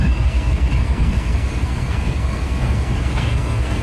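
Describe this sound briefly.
Pakistan Railways GRU-20 diesel locomotive running and moving slowly as it hauls a dead locomotive, a steady low engine rumble.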